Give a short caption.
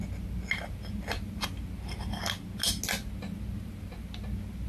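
Irregular metal clicks and taps of a North American Arms .22 mini-revolver being handled and seated into its metal belt-buckle holder.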